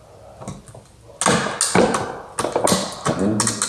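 Sharp clicks and taps of an air rifle being loaded, a pellet set into the breech by hand, starting about one and a half seconds in.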